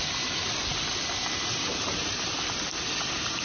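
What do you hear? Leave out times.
Water jetting from a garden hose into a shallow plastic tub: a steady hiss and rush of running water, with a few short knocks.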